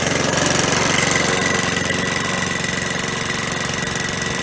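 Mountfield RS100 petrol lawnmower's single-cylinder four-stroke engine running steadily and smoothly as the mower is pushed across the lawn.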